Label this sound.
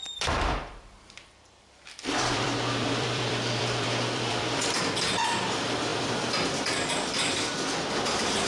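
garage door opener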